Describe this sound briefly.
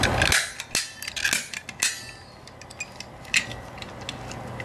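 Manual snap-type lock pick gun (KLOM) working in a brass pin-tumbler deadbolt cylinder: sharp metallic snaps as the trigger is squeezed and the spring-loaded pick needle strikes the pins.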